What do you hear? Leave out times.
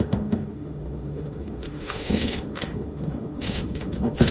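Plastic pony beads clicking against each other, with cord rustling through them, as the beads are handled and threaded onto a kandi cuff.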